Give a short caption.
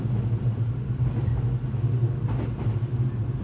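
Cabin sound of a JR Central 313-series electric train running at speed: a steady low hum and rumble from the wheels on the rails and the running gear.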